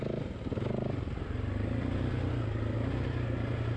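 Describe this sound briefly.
Yamaha WR four-stroke single-cylinder enduro motorcycle engine being ridden, its revs rising and falling continually with throttle and gear changes.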